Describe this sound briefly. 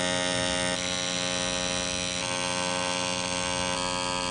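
AC TIG welding arc on an aluminium radiator tank seam: a steady electric buzz held through a long continuous bead, its tone shifting slightly a few times.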